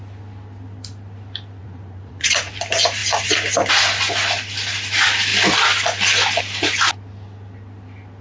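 Grated carrot tipped from a small ceramic dish into a bowl of oat batter and stirred in with a metal spoon: a dense scraping, clicking noise that starts a couple of seconds in and cuts off abruptly near the end, after a few faint clicks.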